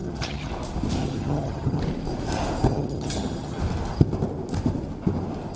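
Hoofbeats of a paint horse running loose on indoor arena footing, an uneven run of dull hoof strikes with one sharper crack about three and a half seconds in.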